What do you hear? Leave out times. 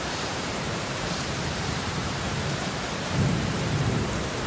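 Monsoon rain falling steadily on garden foliage, with low rumbles of thunder.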